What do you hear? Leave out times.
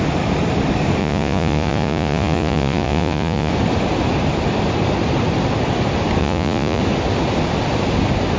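Shallow rocky stream rushing over stones and small rapids: a steady, even rush of running water.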